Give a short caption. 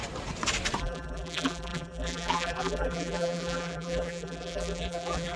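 A short one-wall handball rally.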